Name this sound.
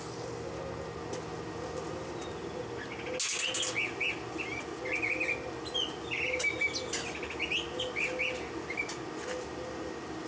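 welder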